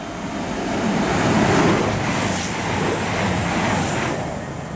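A train passing through at speed: a rush of wheel and air noise that builds over about two seconds, holds, and fades away about four seconds in.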